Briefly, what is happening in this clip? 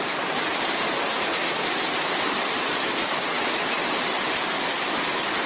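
Hailstorm: hailstones falling heavily, a dense, steady clatter of countless small hits on the ground and the farm buildings.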